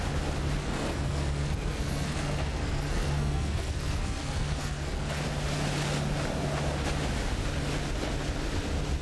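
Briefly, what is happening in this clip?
A sportfishing boat's engines running hard at speed, a steady low drone, over the rush of the wake churning behind the stern and wind buffeting the microphone.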